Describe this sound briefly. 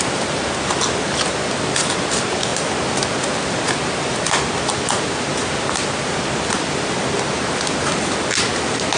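Tissue-foil origami paper crackling and crinkling as it is folded and creased by hand: scattered, irregular sharp crackles over a near-silent background.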